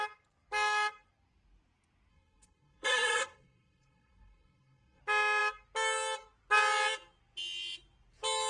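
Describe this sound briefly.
Car horn sounding in short toots, about fourteen in irregular groups of one to four with pauses between; a few of the toots are lower in pitch than the rest.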